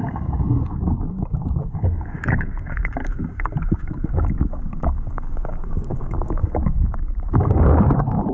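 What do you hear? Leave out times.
Muffled underwater rumble and crackle of water noise and handling on the camera during hull cleaning by a diver.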